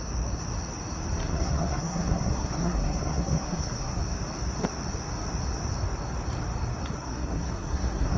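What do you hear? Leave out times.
Insects chorusing: a steady high-pitched trill with a row of regular chirps just below it, over a low background rumble.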